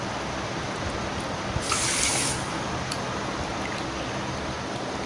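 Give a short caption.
Water poured from a steel tumbler into a glass bowl.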